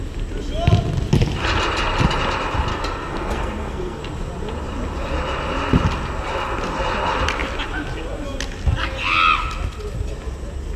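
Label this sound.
volleyball game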